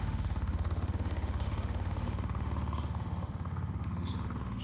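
A motor engine running loudly and steadily close by, a fast even chugging, beginning to fade away at the very end.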